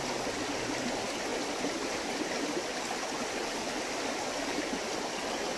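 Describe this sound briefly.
Shallow mountain stream flowing steadily over rocks and stones, an even rushing and babbling.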